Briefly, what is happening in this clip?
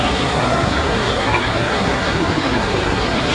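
Outdoor village ambience: a steady background hiss with small birds chirping in quick runs of high notes.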